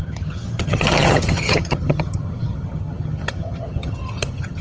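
Cat crunching dry kibble from a plastic bowl, scattered crisp clicks of chewing, with a louder crinkling rustle about a second in that lasts under a second.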